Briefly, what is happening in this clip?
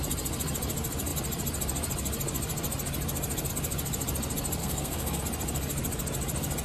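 Robinson R44 Raven II helicopter in flight, heard from inside the cabin: the steady, loud drone of its piston engine and rotors, unchanging throughout.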